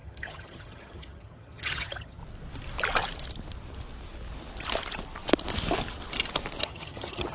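Irregular splashes and sloshes of water around a landing net as a caught rainbow trout is handled in it, the splashing busiest in the second half.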